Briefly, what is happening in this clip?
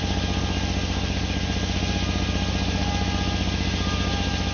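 Circular sawmill running, its big blade sawing through a log as the carriage feeds it, over the steady drone of the mill's drive.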